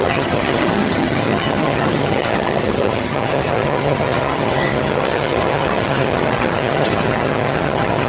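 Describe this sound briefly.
A freight train rolling past at speed.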